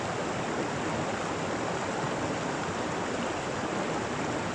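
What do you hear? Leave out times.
Steady rush of flowing stream water, an even, unbroken wash with no changes.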